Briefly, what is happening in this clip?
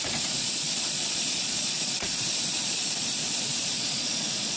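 Steady high-pitched hiss of a forest insect chorus.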